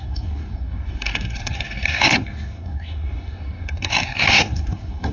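Fillet knife scraping as it cuts through bluegill fillets against a cutting board: three short scraping strokes, the loudest about two and four seconds in, over a steady low hum.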